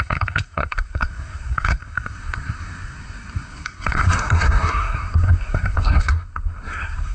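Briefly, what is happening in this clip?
Radio-controlled scale rock crawler knocking and scraping its tyres and chassis on granite rock, a scatter of sharp knocks and clicks over a steady low rumble.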